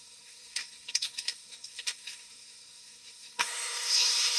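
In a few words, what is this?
lathe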